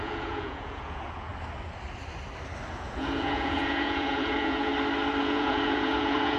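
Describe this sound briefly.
Union Pacific Big Boy 4014's steam whistle blowing a chord in long blasts.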